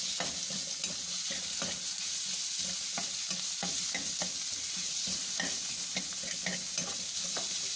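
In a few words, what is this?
frying food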